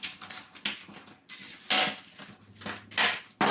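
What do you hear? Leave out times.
Irregular sharp clicks and knocks of hand tools and motorcycle parts being handled, some in quick clusters, with quiet gaps between.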